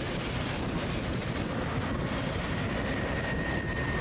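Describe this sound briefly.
Steady engine and road noise with wind rush, heard riding close behind a coach bus.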